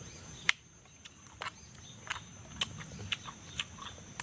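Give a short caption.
Close-up chewing of crunchy raw green papaya: irregular sharp crunches and wet mouth clicks.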